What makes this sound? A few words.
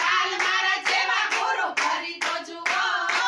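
singing and clapping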